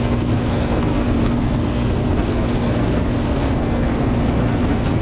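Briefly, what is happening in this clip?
Small two-wheeler engine running at road speed under heavy wind noise on the microphone.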